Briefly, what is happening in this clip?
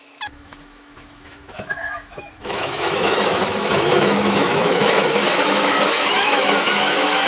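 Drill press cutting into a steel plate with a twist bit.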